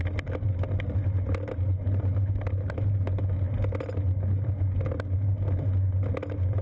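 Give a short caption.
Steady low rumble of a bicycle ride, picked up by a GoPro Hero 2 mounted on the seat post: the tyres and frame vibrating over a concrete sidewalk, with wind on the camera and scattered faint ticks.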